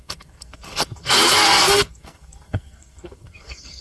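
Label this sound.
power tool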